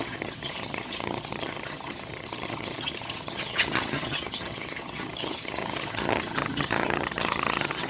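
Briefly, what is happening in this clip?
Kittens purring close to the microphone, with frequent small clicks and rubbing noises from fur and a petting hand near the phone.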